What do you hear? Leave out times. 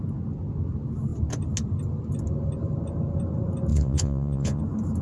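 Steady low road and engine rumble heard inside a car's cabin while driving in freeway traffic.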